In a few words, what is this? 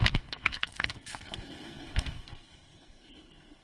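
snowboard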